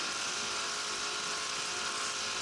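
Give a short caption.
Race boat's engine running steadily at high revs under way, heard from on board.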